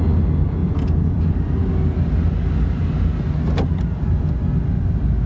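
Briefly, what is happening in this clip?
Engine and road noise inside the cab of a Honda N-VAN six-speed manual, with its 660 cc three-cylinder engine running steadily as the van is driven.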